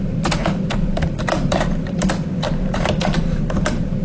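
Typing on a computer keyboard: a run of unevenly spaced keystroke clicks, about four a second.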